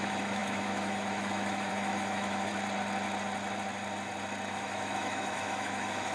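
Milling-drilling machine's spindle motor running with a steady hum while a small twist drill bores through a metal disc; near the end the motor is switched off and runs down. The drill made hard work of the hole, a sign the machinist reads as the small bit being blunt.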